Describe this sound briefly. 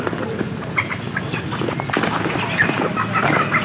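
Serama chickens clucking faintly in short calls, with a few sharp clicks.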